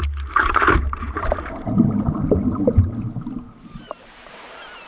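Water splashing and sloshing around a paddleboard, with wind rumble on the microphone and a sharp knock about a fifth of a second in. After about four seconds it drops to a faint steady hiss.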